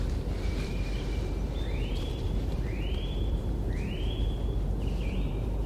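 A bird calling in a series of short notes that rise and then level off, about one a second, with flatter notes near the end. Under it is a steady low hiss and hum.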